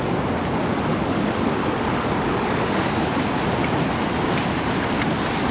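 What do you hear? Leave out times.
Steady rush of a fast-flowing river running high.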